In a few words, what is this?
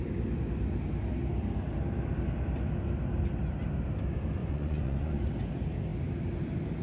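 jet aircraft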